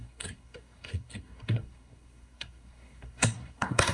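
Scattered light clicks and ticks of a steel Allen key working a screw into a black aluminium extrusion frame. Near the end, a short clatter as the Allen key is set down on the wooden bench.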